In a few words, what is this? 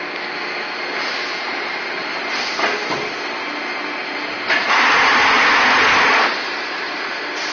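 die-cutting press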